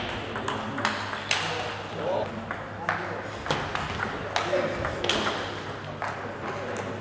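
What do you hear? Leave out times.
Table tennis ball clicking back and forth off the rackets and bouncing on the table during rallies.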